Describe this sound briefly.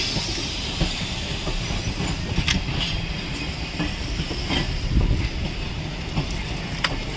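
ICF passenger coaches of an Indian Railways express rolling past on the track: a steady rumble of wheels and bogies, with scattered sharp clicks and clacks as the wheels run over rail joints.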